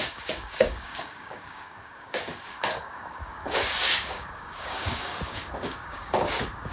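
Soft scuffs, taps and rubs of feet and fluffy house slippers on a hard floor as feet are slipped into the slippers and shuffled about: scattered short sounds, with one longer rub about three and a half seconds in.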